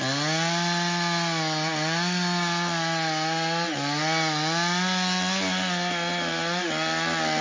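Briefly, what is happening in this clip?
New West 628 two-stroke chainsaw at full throttle cutting into a sengon tree trunk with a sharp, well-set chain, its engine pitch sagging and recovering over and over as the bar bites into the wood.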